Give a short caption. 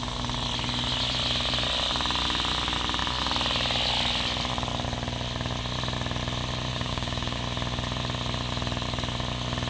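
Small petrol string trimmer engine running steadily, revving up briefly a few times, with its line cutting grass.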